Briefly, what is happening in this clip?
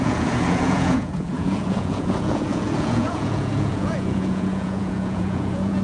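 Motorboat engine running steadily under way, a constant low drone, over the rush of churning wake water and wind on the microphone.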